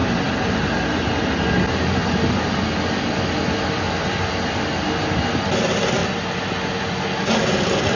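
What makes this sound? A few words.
lathe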